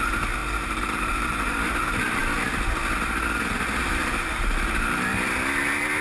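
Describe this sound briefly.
Dirt bike engine under way on a trail ride, revving up and easing off again and again as the rider works the throttle.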